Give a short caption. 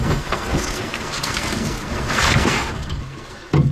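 A canoe being worked over a beaver dam, its hull sliding and sloshing through wet grass and water.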